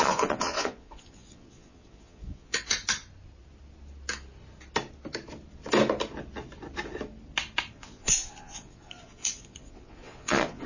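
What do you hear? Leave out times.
Toy play-food pieces clicking and clattering as hands pick them up and drop them into a toy bowl, in irregular sharp knocks with short pauses between.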